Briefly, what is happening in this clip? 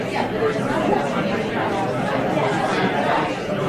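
Many people talking at once in a large room, the audience discussing in pairs: a steady hubbub of overlapping voices with no single speaker standing out.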